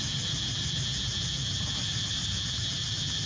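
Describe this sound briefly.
A steady chorus of insects buzzing in the forest, one high drone that holds without a break, over a low steady hum.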